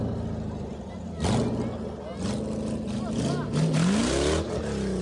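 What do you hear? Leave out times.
Caged Jeep Wrangler YJ off-road rig's engine revving hard again and again, pitch rising and falling, as it claws up a steep dirt slope, with sharp knocks throughout. Spectators' voices run under it.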